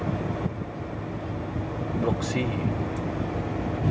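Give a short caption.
Road and engine noise heard inside a moving car's cabin, a steady low rumble that shifts in level a few times.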